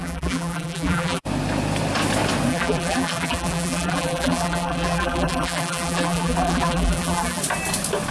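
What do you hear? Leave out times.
A heavy vehicle's engine running steadily.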